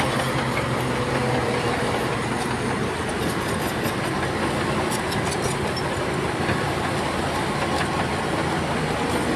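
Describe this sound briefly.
Heavy diesel earthmoving machinery running steadily.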